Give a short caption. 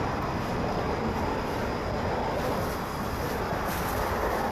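Rustling and handling noise as plastic produce bags are picked up and packed into a larger plastic bag.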